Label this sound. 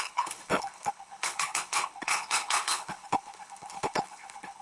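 rubber stamp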